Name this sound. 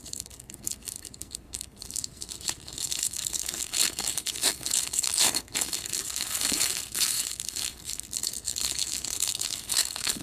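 foil wrapper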